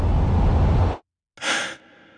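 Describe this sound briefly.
Wind rushing over the microphone and engine rumble from a KTM 1290 Super Adventure motorcycle being ridden.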